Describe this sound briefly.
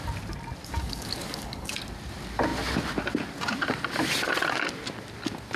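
A siphon foot pump and its clear plastic tubing being handled and pulled loose.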